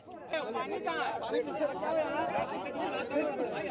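Crowd chatter: several men talking at once, voices overlapping close around the microphone.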